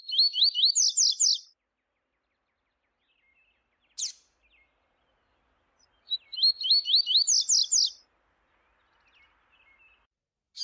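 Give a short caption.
Double-collared seedeater (coleiro) singing.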